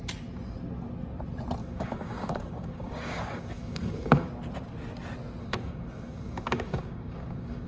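Scattered clicks and knocks of hand tools, bolts and panels as the footwell is being unbolted from an electric ATV. One knock about three and a half seconds in is the loudest, and there is a brief rustle just before it.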